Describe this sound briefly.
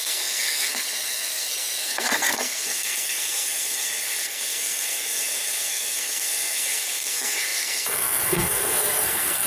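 A pen-type rust-cleaning tool working rust off the steel carrying handle of an old machine-gun drum magazine: a steady hiss, broken by a few sharp clicks.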